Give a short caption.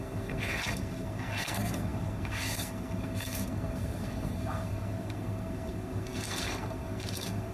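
Dry pet-food kibble clicking and scraping on a hard floor as a metal tool pushes through it. The short clicks are scattered.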